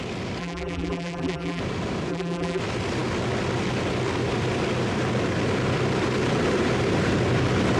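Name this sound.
aircraft engine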